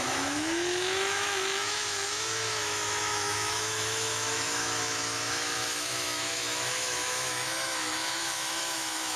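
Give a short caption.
Hot rod pulling tractor engine revving up and running hard under load, its pitch wavering as it pulls the sled.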